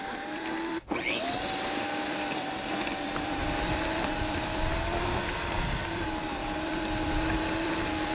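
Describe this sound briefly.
Small electric tiller's motor whining steadily as its tines churn through grass, weeds and wood-chip mulch in a raised bed.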